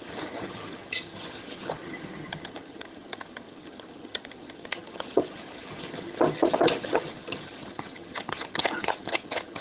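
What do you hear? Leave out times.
Irregular light metallic clicks, taps and scrapes from an LNB's metal housing and thin tin shield cover being handled and worked off.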